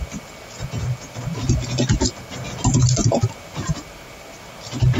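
Computer keyboard typing, faint, in several short bursts of keystrokes with pauses between them.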